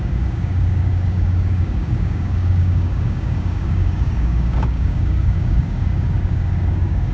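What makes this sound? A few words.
car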